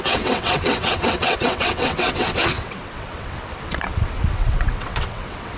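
Bow saw cutting a thin dead branch in quick, even strokes, about five a second, stopping about two and a half seconds in. A few faint knocks follow.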